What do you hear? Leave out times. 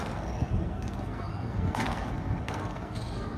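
Squash ball being struck by rackets and hitting the walls of a glass show court during a rally.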